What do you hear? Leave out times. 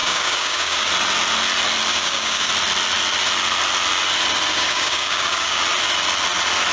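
Electric dog grooming clipper running steadily, a smooth hiss-like buzz, as it shaves a dog's heavily matted coat.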